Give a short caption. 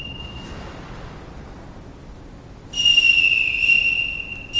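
A whistle blown in three steady, high-pitched blasts.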